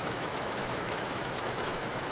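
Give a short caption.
Steady rain falling on corrugated metal roofing, with a few short bird chirps scattered through it.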